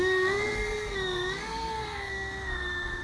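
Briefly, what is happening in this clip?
R/C seaplane's motor and propeller whine.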